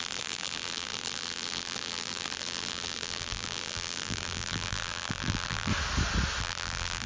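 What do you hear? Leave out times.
Steam locomotive 56548 hissing steadily with escaping steam as it creeps forward.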